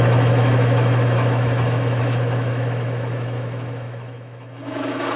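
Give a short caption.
Bridgeport vertical milling machine running with a 5/8-inch drill bit in steel.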